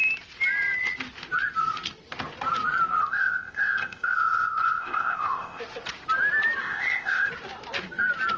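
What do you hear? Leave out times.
A person whistling a wandering tune, over the crisp rustle and snap of sheets of paper and envelopes being handled.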